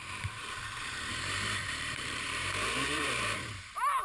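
ATV engine running and revving as the quad drives through mud, swelling up and back down in pitch about three seconds in, with a hiss over it and a couple of sharp knocks.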